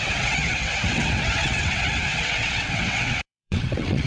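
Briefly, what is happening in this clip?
A huge flock of white cockatoos screeching all at once.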